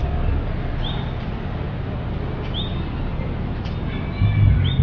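A small bird calling over and over: a short high note with a lower trailing phrase, three times about two seconds apart, over a steady low background rumble. Low, dull bumps near the end are louder than the calls.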